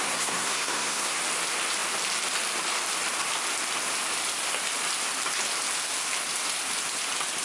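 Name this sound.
rain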